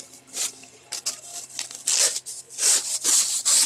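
Rustling and crinkling as a rolled diamond painting canvas is pushed and handled, in about five short, loud rustles, most of them in the last two seconds.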